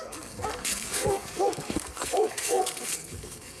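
Dog barking repeatedly in a quick string, about two to three barks a second, loudest in the middle.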